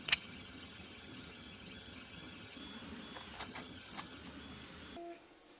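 Small plastic parts of a 3D-printed gear motor mount handled in the hands, with one sharp click about a third of a second in and a few softer clicks later. Under this runs a steady low room hum that drops away shortly before the end.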